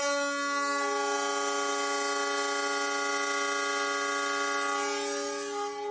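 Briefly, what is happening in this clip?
Diesel locomotive engine running at a station, its rumble growing slowly louder.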